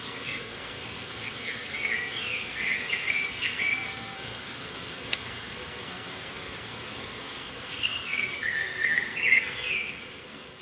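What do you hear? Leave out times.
A bird singing two runs of quick chirping notes over a steady outdoor hiss.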